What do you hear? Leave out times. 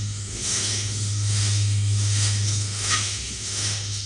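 Battery-powered weed eater with a metal blade running steadily, a low motor hum under a hiss.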